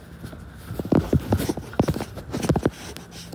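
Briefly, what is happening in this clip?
Footsteps and phone handling noise.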